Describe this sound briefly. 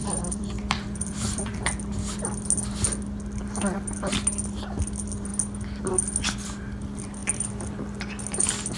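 Two small dogs, one a Chihuahua, play-fighting: brief growls and whines over a string of quick, sharp snaps and scuffles.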